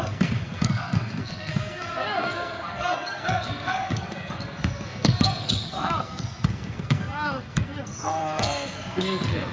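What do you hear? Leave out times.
Basketball bouncing on a hardwood court amid overlapping shouts and chatter from players and spectators.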